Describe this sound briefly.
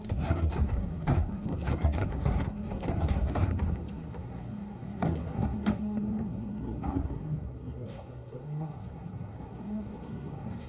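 Freightliner M2 garbage truck with a Heil PowerTrak rear-loader body.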